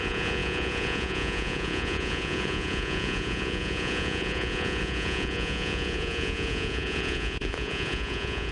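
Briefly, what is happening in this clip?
Onboard sound of a 1967 Vollstedt 67B Indy car's Ford four-cam V8 running at speed, its engine note steady and drifting slowly up and down.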